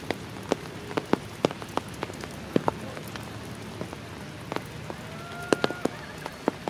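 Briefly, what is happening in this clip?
Rain falling, heard as a steady hiss full of irregular sharp drop impacts.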